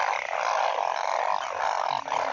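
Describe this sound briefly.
Dense chorus of many frogs calling at night after rain, a steady unbroken drone.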